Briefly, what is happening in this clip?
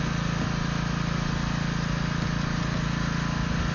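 Pressure washer's engine running steadily, with the hiss of water spraying from the wand.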